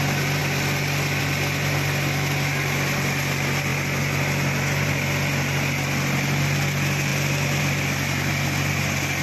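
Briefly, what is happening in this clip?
Mahindra 415 DI tractor's four-cylinder diesel engine running steadily while driving a Gyrovator rotary tiller through grassy soil.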